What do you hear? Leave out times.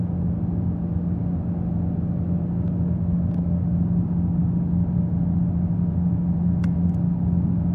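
Steady low hum of running shop machinery.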